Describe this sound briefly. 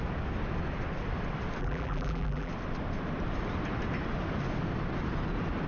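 Wind buffeting the camera microphone, a steady low rumbling rush that rises and falls unevenly. A few light clicks come from climbing gear being handled.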